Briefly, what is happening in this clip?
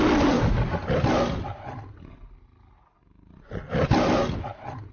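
The MGM logo's lion, Leo, roaring.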